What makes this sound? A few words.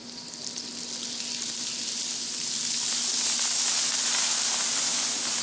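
hiss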